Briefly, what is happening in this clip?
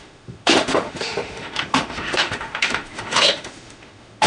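Handling noise from a gloved hand working cables and plastic connectors inside a metal server case: scattered clicks, light rattles and rustling, in three short spells with quiet gaps between.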